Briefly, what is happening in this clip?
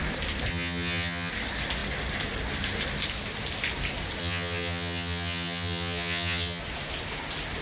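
Heavy thunderstorm downpour: dense rain falling steadily.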